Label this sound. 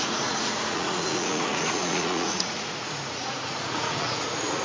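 traffic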